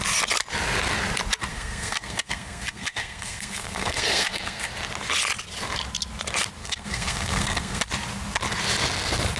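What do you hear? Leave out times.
Clicks and rattles of a Taurus TX22 .22 pistol being handled.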